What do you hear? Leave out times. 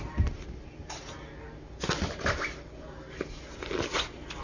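Cat pawing, kicking and biting at a fabric catnip toy: four short bursts of scuffing and rustling with soft thumps.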